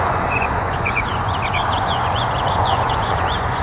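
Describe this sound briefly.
Songbirds chirping in the early-morning chorus: many short, high repeated chirps.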